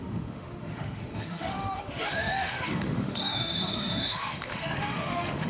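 A whistle blown once for about a second, a steady shrill tone, over wind buffeting the microphone and raised voices shouting during a youth flag football play; the whistle ends the play.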